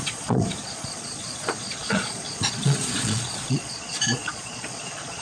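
Scattered short knocks and clatter of eating by hand off plates and bowls, the loudest about half a second in, over a steady trilling of night insects.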